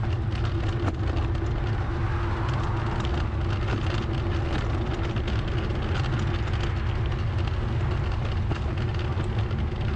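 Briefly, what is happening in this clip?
Wind rumbling on the microphone and rolling noise from a bicycle moving along a path, steady throughout, with a faint steady hum.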